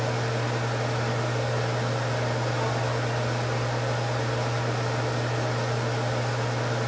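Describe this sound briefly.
A running fan: a steady low motor hum under an even hiss of moving air, unchanging throughout.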